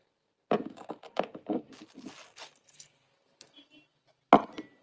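A woman's soft, low murmuring with small rustles close to the phone's microphone, then a single sharp tap about four and a half seconds in.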